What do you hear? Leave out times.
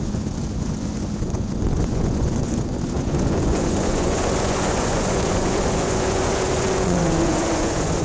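Airflow rushing over the microphone of a radio-controlled model airplane in flight, with the plane's motor and propeller as a steady tone underneath.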